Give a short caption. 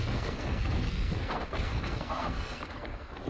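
Wind buffeting the microphone and tyres rumbling over a dirt trail as a mountain bike descends at speed, with the bike rattling over bumps.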